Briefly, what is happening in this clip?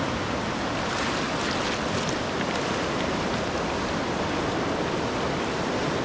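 Steady rushing of water.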